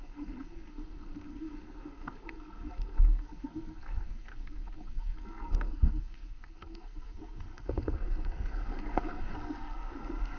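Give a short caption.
Underwater sound picked up by a GoPro camera in its waterproof housing.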